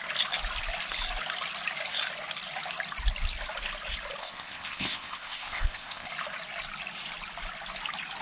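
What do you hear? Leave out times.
Steady trickle of running water, with scattered light knocks and rustles as stones are handled and she moves over the slope.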